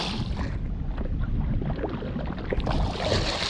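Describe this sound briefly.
Wind buffeting the microphone and sea water washing around a small outrigger boat, over a steady low rumble.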